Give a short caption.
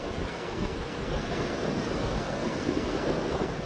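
Sea waves surging and washing over breakwater rocks, a steady rush of surf with wind buffeting the microphone.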